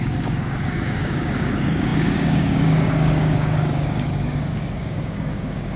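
A motor vehicle's engine running, a steady low hum that grows louder about halfway through and then eases off.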